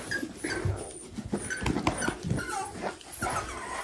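Several young puppies whimpering and yipping in short, high squeaks, one after another.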